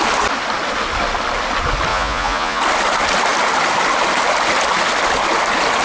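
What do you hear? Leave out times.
Shallow rocky stream running over stones: a steady rush of water that shifts up and down in level a few times.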